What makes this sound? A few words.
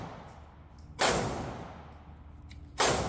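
gun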